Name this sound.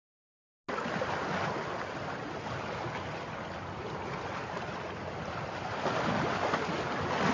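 water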